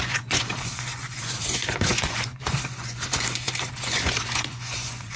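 Paper pages of a handmade art journal being turned and handled, rustling and crinkling, with a couple of sharper paper snaps about half a second and half a second in.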